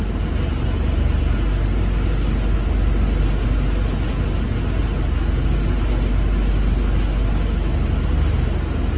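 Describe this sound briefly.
Steady low rumble of an idling vehicle engine, with an even hiss above it.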